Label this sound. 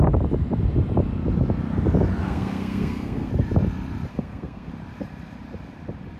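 wind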